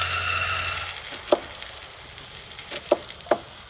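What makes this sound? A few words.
frying food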